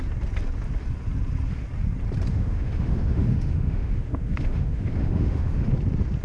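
Wind buffeting the microphone while a mountain bike is ridden down a trail. Under it is a steady low rumble of tyres on the ground, with scattered sharp knocks and rattles from the bike.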